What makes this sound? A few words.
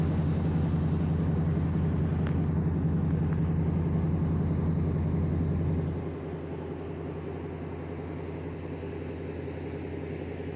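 engine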